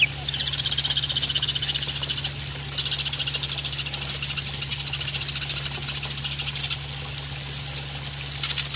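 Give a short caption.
Juvenile white-rumped shama (murai batu trotol) singing in bursts of rapid trills and warbled phrases, with a buzzy rattle early on. Behind it is the steady splash of running water and a low hum.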